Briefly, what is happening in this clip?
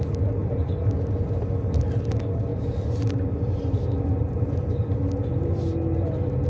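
A road vehicle driving, heard from inside the cabin: a steady low engine and tyre rumble.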